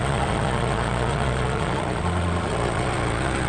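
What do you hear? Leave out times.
Tata Indica hatchback's engine idling steadily.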